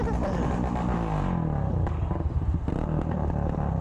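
Loud motorcycle engines on straight pipes revving and running, the onboard Yamaha XT's exhaust rising and falling with the throttle, with at least one other bike revving close by.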